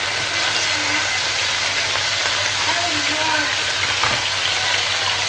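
Bok choy sizzling steadily as it is stir-fried in hot oil with garlic, with an occasional faint tick of the stirring utensil.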